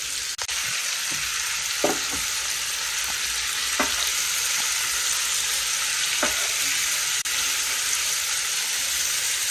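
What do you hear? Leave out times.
Sliced bitter gourd and julienned vegetables frying in oil in a nonstick pan.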